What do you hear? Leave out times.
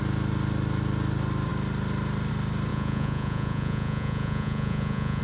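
Small gasoline engine of a Central Machinery towable backhoe running steadily as the hydraulic arm works a tree stump.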